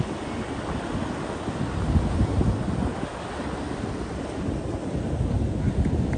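Ocean waves breaking and surf washing in, a steady rushing wash, with wind buffeting the microphone in gusts.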